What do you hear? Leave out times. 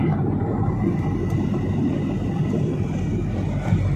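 Steady cabin noise of an airliner in flight: the even drone of engines and airflow, deep and constant.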